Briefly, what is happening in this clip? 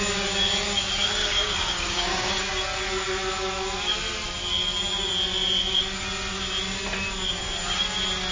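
Micro quadcopter's four small brushless motors spinning carbon-fibre propellers in flight: a steady buzzing whine whose pitch wavers up and down as the throttle changes.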